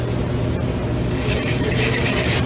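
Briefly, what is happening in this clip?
Paintbrush bristles scrubbing and stirring washable paint in a foam tray, mixing red and white into pink.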